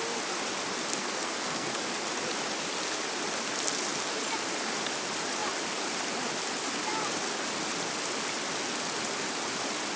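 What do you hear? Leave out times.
Steady rush of a river flowing over a stony bed, with a couple of faint clicks.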